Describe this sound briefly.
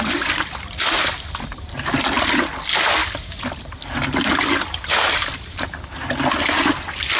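Hands sloshing and splashing water in a metal basin while washing sliced banana blossom.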